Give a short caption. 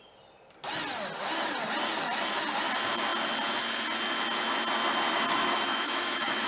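Cordless drill with a 1/8-inch bit drilling out cured epoxy-filled screw holes in a fiberglass deck.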